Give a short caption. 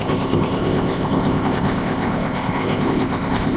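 Iseki rice combine harvester running while it cuts and threshes standing ripe rice: a loud, steady engine and machinery drone with a constant low hum.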